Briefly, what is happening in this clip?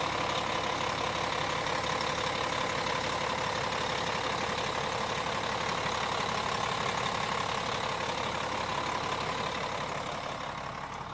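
2001 Volvo VNL semi truck's diesel engine idling steadily, heard close up in the open engine bay.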